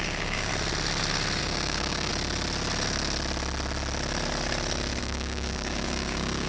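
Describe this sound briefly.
Boat engine running steadily: a deep, even drone that holds throughout.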